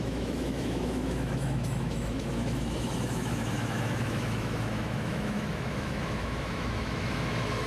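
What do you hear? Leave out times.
Freight train running past on the rails, loud and steady.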